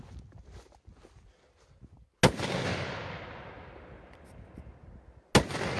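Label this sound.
firecracker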